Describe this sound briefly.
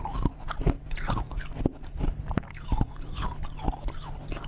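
Ice being bitten and chewed, picked up close on a clip-on lapel mic: a continuing run of sharp crunches, with a steady low hum beneath.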